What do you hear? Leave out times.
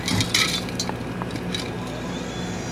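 Movie soundtrack playing back: a steady low hum.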